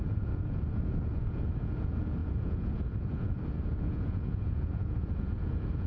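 Honda CG Titan's single-cylinder engine running at high, steady revs at full highway speed, close to its rev limiter, mixed with wind noise. The pitch holds level throughout.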